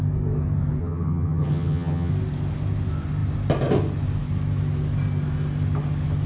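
Small marinated chicken pieces cooking in a wok with a low, steady sizzle over a constant low hum. A brief louder crackle comes about three and a half seconds in.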